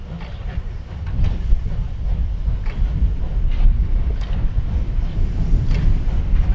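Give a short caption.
DR class 64 steam tank locomotive 64 518 approaching under steam.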